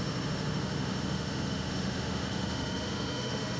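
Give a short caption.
GE Jenbacher J612 V12 natural-gas engine running steadily under about 60% load: a loud, even drone with steady high whines above it.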